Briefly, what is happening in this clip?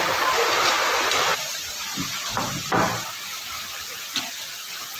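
A bandsaw runs with an even, loud noise as it cuts a wooden block.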